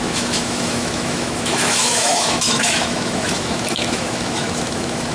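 Silicone spatula working thick coconut cream into a pot of curry: quiet wet scraping and a few small utensil clicks, with one brief wet hiss about one and a half seconds in.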